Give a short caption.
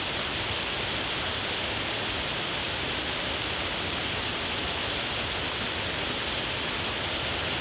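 Waterfall pouring over a rock ledge into a pool: a steady, unbroken rush of falling water.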